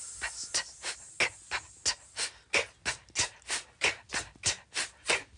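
A group of choir singers doing a breathing warm-up: short, sharp hissed exhales ('tss') in a steady rhythm of about three a second.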